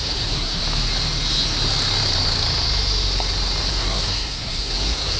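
Steady high-pitched drone of jungle insects, with a low rumble underneath.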